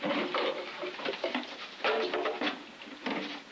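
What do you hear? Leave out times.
Farmed mink in wire-mesh cages: a busy, irregular run of clicks and rattles of the cage wire, mixed with short animal calls.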